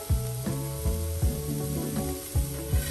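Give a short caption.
Thinly sliced flank steak sizzling steadily on a hot Blackstone flat-top griddle. A metal spatula scrapes and clicks against the steel cooking surface again and again as the meat is stirred and turned.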